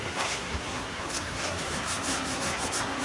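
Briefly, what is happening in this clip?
A cloth rubbed back and forth over a freshly sanded yellow cedar boat horn.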